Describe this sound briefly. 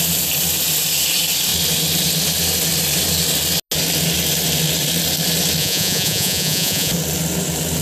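Fish head pieces and rice frying in hot oil in a wok, sizzling steadily, while a metal spatula stirs and scrapes against the pan.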